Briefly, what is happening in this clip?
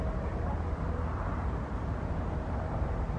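Steady low rumble of distant engines.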